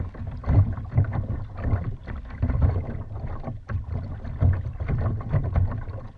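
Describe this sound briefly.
Water slapping and sloshing against a Malibu kayak's hull, with wind buffeting the microphone: a continuous uneven low rumble broken by frequent irregular knocks.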